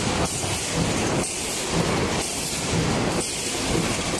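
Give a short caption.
Tinplate coil cut-to-length line running.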